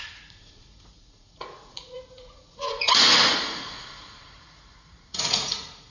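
A wooden chair with metal legs set down hard on a concrete floor: one loud knock about two and a half seconds in that echoes and dies away over about a second, then a second, shorter noise about two and a half seconds later.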